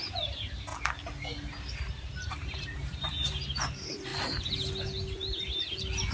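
Quick, high bird chirps and short trills over a low steady hum, with a few soft falling whimpers from springer spaniel puppies near the start.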